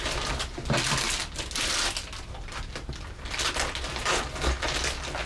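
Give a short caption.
Plastic crinkling in irregular bursts as soft plastic bait packets are handled and pushed into a clear zip-top bag.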